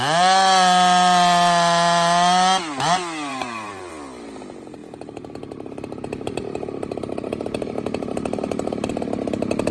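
A 72cc chainsaw fitted with a custom homemade exhaust pipe runs at full throttle at a steady high pitch for about three seconds. The throttle is then released, with one quick blip, and the saw drops to a fast, even idle that grows louder toward the end.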